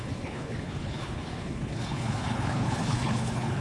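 Steady low rumble of city traffic, with faint voices mixed in.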